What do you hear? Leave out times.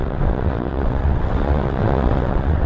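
Wind rushing over the microphone of a camera mounted on a radio-controlled model plane as it glides in low to land.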